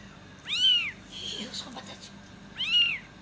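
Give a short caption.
Kitten mewing.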